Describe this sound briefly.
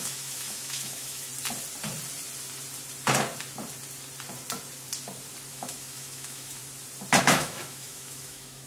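Diced onions and carrots sizzling in olive oil in a frying pan, while a wooden spoon stirs and scrapes them with many small clicks. There are two louder knocks.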